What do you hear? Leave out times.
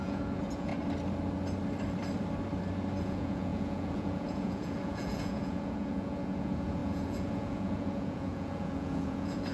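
Heavy diesel earth-moving machinery at work, a crawler excavator and a Komatsu D85EX bulldozer: a steady engine drone with intermittent metallic clanks and scrapes of bucket and steel tracks on rock, the clanking heaviest in a cluster past the two-thirds mark.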